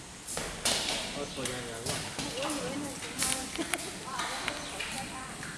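Indistinct voices talking quietly, with a scatter of sharp clicks and knocks.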